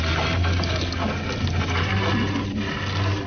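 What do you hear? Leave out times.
Water splashing and dripping as a wet triple net (trammel net) is hauled hand over hand into a small boat, with a few faint knocks, under a steady low rumble.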